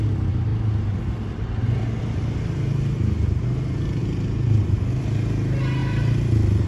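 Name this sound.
ATV engine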